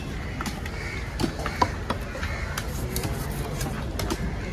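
Outdoor fish-market ambience with crows cawing, a low murmur of voices, and scattered sharp clicks and knocks as a knife works into a large barracuda on a wooden chopping block.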